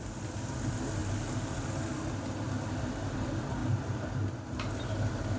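Steady low mechanical hum with an even hiss over it, and a light click about four and a half seconds in.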